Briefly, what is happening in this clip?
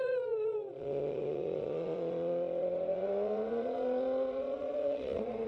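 Yamaha R6 sport bike's inline-four engine accelerating hard through the gears.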